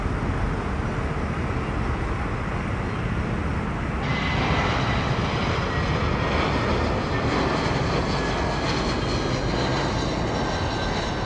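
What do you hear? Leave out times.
Jet engines of Airbus A320-family airliners landing: a steady rumble.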